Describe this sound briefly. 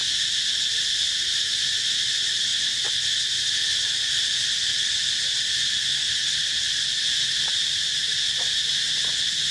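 A steady chorus of insects: a continuous high, even buzz that does not let up.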